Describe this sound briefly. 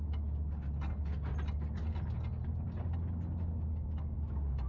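M37 military truck's flathead inline-six engine running as the wrecker drives slowly over rough ground.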